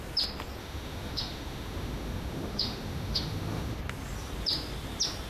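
A female phoebe gives six sharp alarm chips, about a second apart. Each chip is a short note that drops quickly in pitch. She is upset at an intruder looking at the chicks in her nest.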